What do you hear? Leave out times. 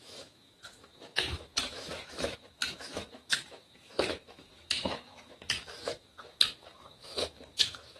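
Close-up eating by hand: chewing and wet mouth smacks in short, irregular clicks as rice and curry are eaten from the fingers.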